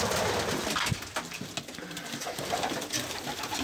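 Domestic racing pigeons cooing inside a loft, with a few sharp clicks and knocks, the loudest about a second in.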